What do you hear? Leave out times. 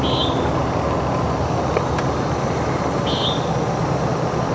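Steady low rush of wind on the microphone.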